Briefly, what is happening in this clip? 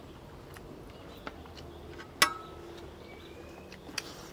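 People eating: scattered sharp clicks and clinks of utensils against plates, over a steady low hum, with faint bird chirps now and then.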